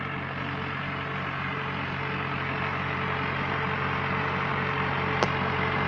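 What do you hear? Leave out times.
Hindustan tractor's diesel engine running steadily under load while dragging a land leveler across dry soil.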